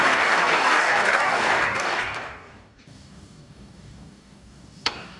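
Snooker audience applauding, the applause dying away about halfway through. Then a hushed arena and, near the end, two sharp clicks of cue and snooker balls as a shot is played.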